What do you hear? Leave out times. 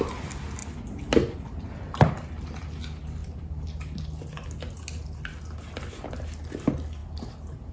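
A Welsh corgi eating from a slow-feeder bowl: scattered clicks and knocks as its teeth and muzzle hit the bowl, with chewing.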